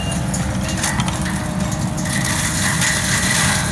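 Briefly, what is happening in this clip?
Kubota compact track loader's diesel engine running steadily under load with its forest-mulcher head working.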